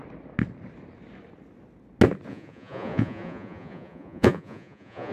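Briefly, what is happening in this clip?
Fireworks display.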